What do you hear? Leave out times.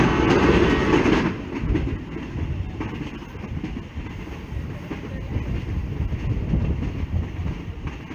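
Subak Kharam Express railcar train running on the rails, heard from an open coach window: a steady rumble with clickety-clack of the wheels.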